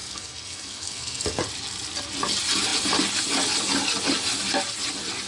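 Onion, ginger-garlic and green chilli masala sizzling in oil in a large aluminium pot, with a steel ladle scraping the pot as it is stirred. The sizzle grows louder about two and a half seconds in.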